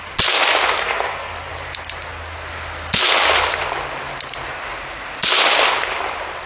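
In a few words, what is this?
revolver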